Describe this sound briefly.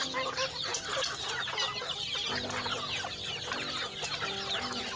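A large flock of chickens clucking continuously as they crowd round and eat from a feed basin, many birds calling over one another.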